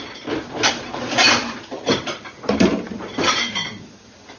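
Pots, pans and cooking utensils clattering as they are handled, a string of knocks and clanks, the loudest about one and a half and three seconds in.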